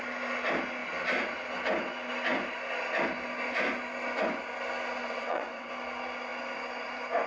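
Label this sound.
model locomotive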